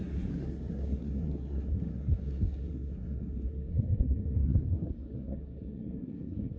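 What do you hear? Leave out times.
Liberty XL2 light aircraft's propeller engine droning steadily as it climbs away after takeoff, fading with distance.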